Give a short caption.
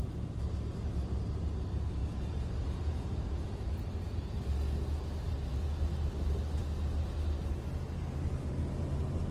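Car cabin road noise: a steady low rumble of engine and tyres.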